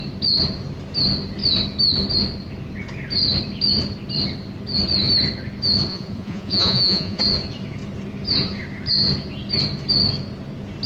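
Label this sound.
bird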